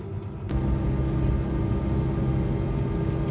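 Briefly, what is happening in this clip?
Steady low rumble of a diesel train running, heard inside the passenger carriage.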